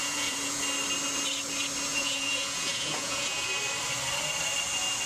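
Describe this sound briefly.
Router spindle on a homemade CNC machine running steadily with a high whine as its bit cuts a round recess in a wooden board. Underneath it, the machine's axis drives whine up and down in pitch as the cutter moves back and forth.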